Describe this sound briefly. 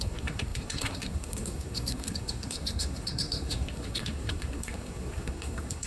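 Baby squirrel chewing and nibbling a grape: faint, quick wet clicks in short clusters.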